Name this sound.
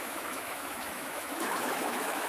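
river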